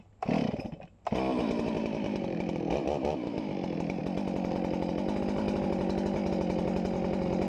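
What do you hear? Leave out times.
Gas chainsaw: two short bursts.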